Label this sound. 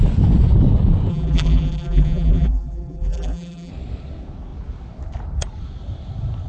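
wind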